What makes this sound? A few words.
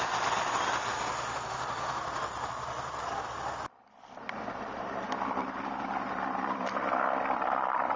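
engine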